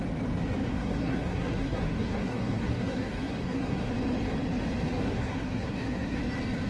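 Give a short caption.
Freight train of Herzog ballast hopper cars rolling steadily past, the wheels running on the rails with a faint steady ringing tone.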